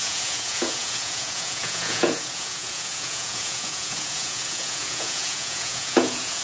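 Chopped onions, tomato and noodles sizzling in hot oil in a non-stick kadhai as a silicone spatula stirs them, giving a steady frying hiss. The spatula knocks briefly against the pan about four times.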